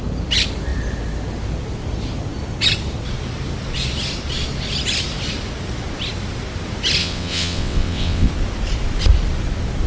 Jardín Botánico, Montevideo, Uruguay - unos papagayos salvajes gritan
wild green parrots screaming
26 March, 16:30